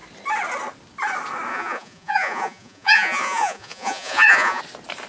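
Two-week-old boxer puppies crying: a string of short, high-pitched cries, several falling in pitch, with the loudest about four seconds in.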